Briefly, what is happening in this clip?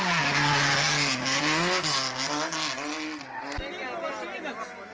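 Race hatchback's engine running hard as the car passes close by on a hill-climb course.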